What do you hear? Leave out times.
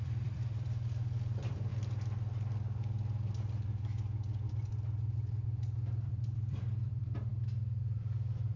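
A truck driving along: a steady low engine and road drone, with a few scattered light clicks and rattles.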